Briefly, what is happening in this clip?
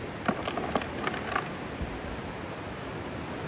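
Steady wash of ocean surf breaking on a beach.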